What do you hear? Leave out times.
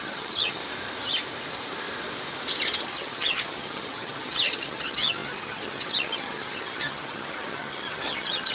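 Budgerigars chirping in short, scattered calls.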